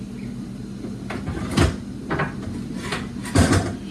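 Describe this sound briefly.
Things being shifted and knocked about inside a lower kitchen cabinet: a few scattered knocks and clunks.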